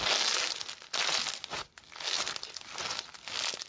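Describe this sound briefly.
Floam slime, clear slime packed with pink foam beads, squeezed and pressed between two hands.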